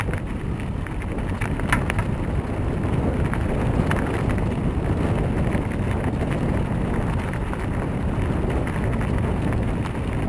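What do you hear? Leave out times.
Wind buffeting an action camera's microphone during a bicycle ride, with a steady low rumble from the tyres and a few sharp clicks and rattles from the bike.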